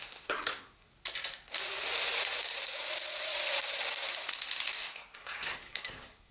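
Cordless impact driver hammering a thread tap into a deep head bolt hole in an aluminum LS engine block, a rapid rattle lasting about three and a half seconds, with a few separate clicks before and after.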